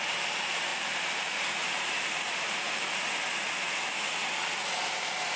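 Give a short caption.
Steady engine drone and rushing air heard inside the cabin of a light aircraft, holding an even level throughout.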